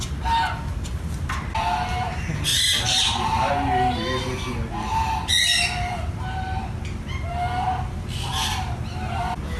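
Sulphur-crested cockatoo calling: a string of short calls broken by loud, harsh screeches, the loudest about two and a half and five and a half seconds in.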